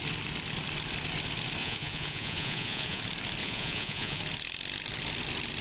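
Small single-cylinder engines of riding lawn mowers running, with a brief dip in level about three-quarters of the way through.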